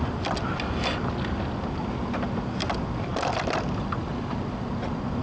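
Several sharp knocks and clicks of the camera being handled and set down against a metal railing, the loudest cluster just before the middle, over a steady low background rumble.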